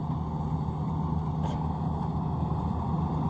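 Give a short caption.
Maxxi NDR85 combine harvester running steadily while harvesting rice.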